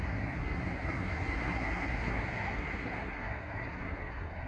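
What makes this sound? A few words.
freight train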